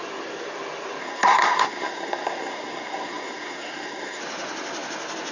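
A short clatter of a fine-mesh metal sieve knocking against a glass bowl about a second in, ringing briefly, followed by a few light ticks. Near the end, faint quick rhythmic rattling as the sieve is shaken to sift flour.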